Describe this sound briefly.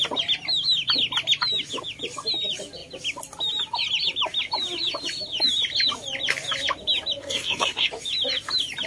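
Young chickens peeping constantly in quick, high chirps as they feed, with scattered sharp taps of beaks pecking on a metal feeder pan.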